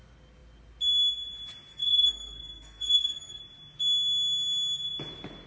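Workout interval timer counting down: three short, high, identical beeps a second apart, then one longer beep on the same pitch that signals the start. As the long beep ends there is a thud.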